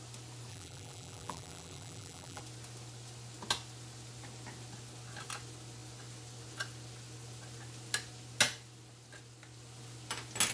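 A spoon stirring tomato pasta sauce in a pot on the stove, with a few sharp knocks of the utensil against the pot, the loudest around two-thirds of the way through and another cluster near the end. A steady low hum runs underneath.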